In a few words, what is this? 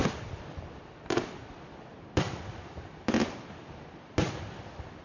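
fireworks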